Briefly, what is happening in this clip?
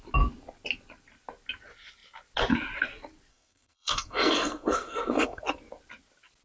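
A person eating chicken soup close to the microphone: scattered wet chewing and lip-smacking clicks.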